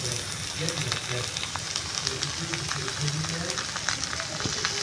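Julienned potatoes and fish roe frying in oil in a pan: a steady sizzle with many small crackling pops.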